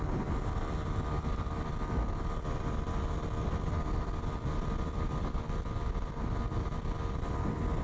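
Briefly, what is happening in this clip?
Suzuki GS 150 SE's single-cylinder four-stroke engine accelerating hard from a rolling start.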